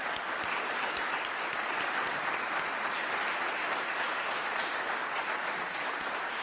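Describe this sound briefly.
Audience applauding.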